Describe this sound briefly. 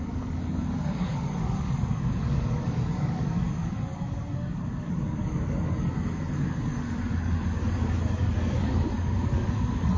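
Diesel engine of a Hyundai R230L crawler excavator running steadily with a low rumble.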